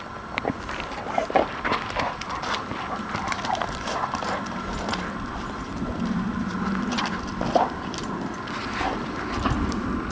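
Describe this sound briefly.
Dogs' claws clicking and scuffing irregularly on asphalt as two dogs move about and play, over a steady faint background hum.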